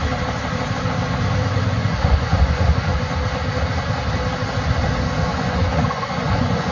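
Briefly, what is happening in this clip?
Bambu Lab X1 Carbon 3D printer running a print at ludicrous speed, its stepper motors buzzing and whirring as the toolhead darts back and forth.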